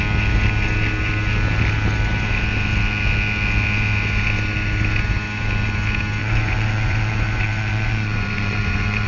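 Remote-control model airplane's motor running steadily, heard close up from on board the plane, over a low rumble of wind and vibration. Its pitch rises slightly about six seconds in and drops back about two seconds later.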